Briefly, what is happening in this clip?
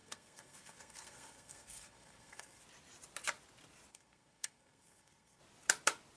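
Plastic CD case and packaging being handled: scattered sharp clicks and taps with light crinkling.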